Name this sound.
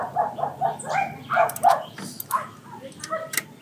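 dog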